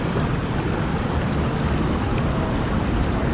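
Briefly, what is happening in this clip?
Hess Swisstrolley 5 trolleybus passing close on a cobbled street, over a steady rumble of tyres and street traffic.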